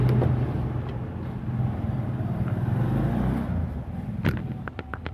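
A motor vehicle's engine running in the background with a low, steady hum that swells twice. A little past four seconds in comes one sharp click, followed by a quick run of lighter clicks and taps as the soldering iron is handled.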